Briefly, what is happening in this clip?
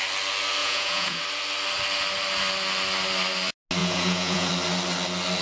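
Porter-Cable angle grinder running steadily, grinding old Bondo body filler off a steel Kawasaki Ninja fuel tank.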